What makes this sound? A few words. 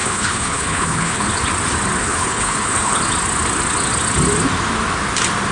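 insect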